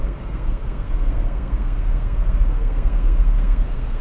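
A steady low hum with faint background noise underneath.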